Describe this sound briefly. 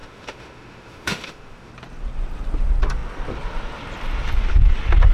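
Wind rumbling on the microphone, with a few sharp clicks and knocks from a folding camp chair being opened and set down.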